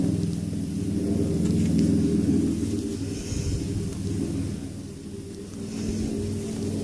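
A steady low hum, with faint soft rustling from yarn and a crochet hook being handled close to the microphone.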